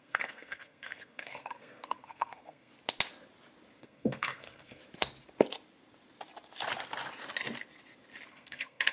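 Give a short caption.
Hands working a plastic Trash Pack test-tube capsule and its cap: irregular clicks, taps and plastic crinkling, as a figure stuck inside the tube is worked loose.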